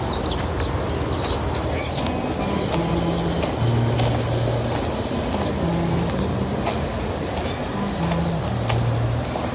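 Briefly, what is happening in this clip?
Steady high insect trill.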